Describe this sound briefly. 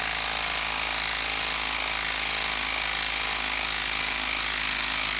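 Makita 12-volt brushed impact driver hammering steadily as it backs a long lag screw out of a log.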